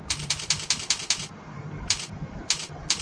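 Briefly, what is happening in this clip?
Computer keyboard keys pressed about a dozen times in sharp clicks: a quick run of about seven keystrokes.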